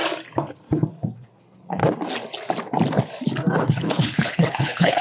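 Water splashing out of a tipped plastic basin, then a few knocks. From about two seconds in, water pours from a plastic jerrycan into a metal pot in an uneven, splashing stream.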